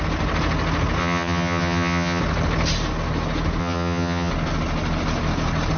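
Fendt Favorit 818 Turboshift tractor's six-cylinder turbo diesel engine idling steadily, with a brief hiss about two and a half seconds in.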